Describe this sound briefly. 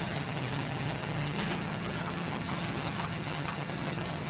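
Motor scooter engine running close by.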